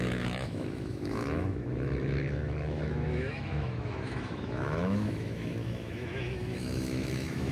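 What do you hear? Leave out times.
Several motocross bikes' engines revving around the track, their pitch climbing and dropping again and again over a steady lower engine drone.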